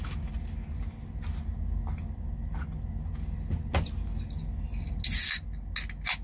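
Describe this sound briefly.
A fork clicking and scraping against a food container during a meal: scattered light clicks.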